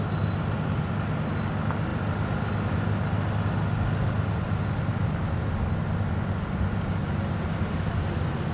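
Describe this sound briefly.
Heavy trucks' diesel engines running slowly in an oversize-load convoy.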